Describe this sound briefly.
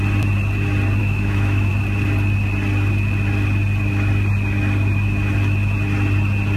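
A steady low hum with a thin high-pitched whine above it, unchanging throughout.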